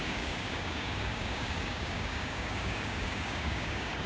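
Embraer E175LR jet accelerating down the runway on its takeoff roll, its two GE CF34-8E turbofans at takeoff power heard from afar as a steady, even rushing noise with a low rumble.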